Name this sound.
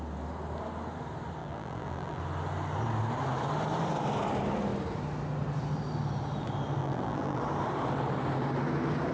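car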